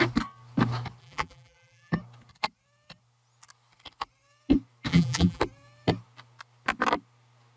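Small screws being taken out of a 2.5-inch laptop hard drive's metal caddy with a pen-style electric precision screwdriver: a faint motor whir with scattered light clicks and taps of metal parts, busiest about five seconds in.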